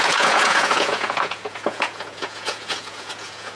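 Packaging crinkling and rustling as an item is unwrapped by hand, busiest in the first second and a half, then thinning to scattered light rustles and ticks.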